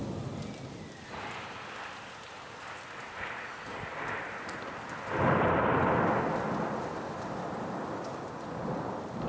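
Thunder rolling during a thunderstorm: a rumble starts suddenly, builds, then swells abruptly into a louder peal about halfway through that rolls on and slowly eases.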